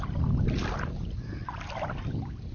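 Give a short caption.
Shallow marsh water sloshing and splashing around a man wading and pulling a wet gill net from it, with several small splashes and drips over a low steady rumble.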